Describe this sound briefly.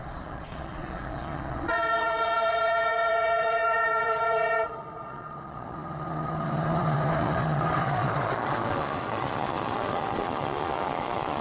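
An EMD WDP4D diesel locomotive, with its 16-cylinder two-stroke engine, approaches and passes at speed.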